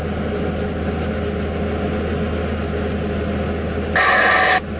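Steady low drone of an IVECO lorry's engine and road noise, heard from inside the cab while driving.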